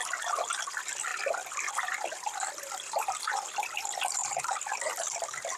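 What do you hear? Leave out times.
Steady, crackly splashing of running water.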